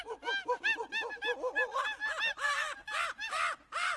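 A squeaky, high-pitched babbling puppet voice: a rapid run of short gibberish syllables, each rising and falling in pitch, at about six a second, stopping shortly before the end.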